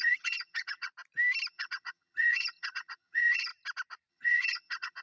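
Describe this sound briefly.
Grey francolin (teetar) calling.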